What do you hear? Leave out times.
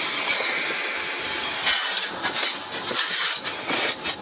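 Car wash equipment heard from inside the car.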